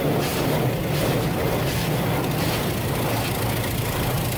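Automatic car wash running around the vehicle, heard from inside the cabin: a loud, steady rushing noise over a low hum.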